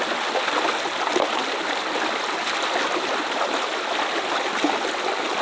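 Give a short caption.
Shallow rocky stream running steadily over stones, with several sharp knocks and splashes from rocks being handled and moved in the water.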